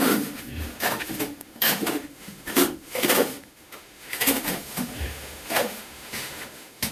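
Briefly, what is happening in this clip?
Irregular scraping and rubbing strokes of a hand tool worked over a wet cement-based coating on bathroom walls and floor, coming in bursts with short pauses between them.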